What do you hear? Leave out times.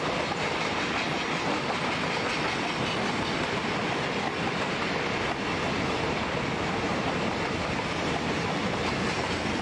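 Container freight train rolling past, its steel wheels running over the rails with a steady, unbroken noise.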